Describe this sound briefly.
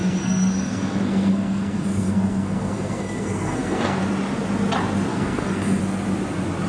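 Slow city traffic: car and bus engines idling and creeping along, with a steady low engine drone. The sound breaks off and changes abruptly a few times.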